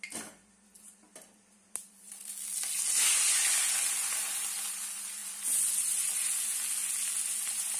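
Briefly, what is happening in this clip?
Fish pieces going into hot oil in a kadai.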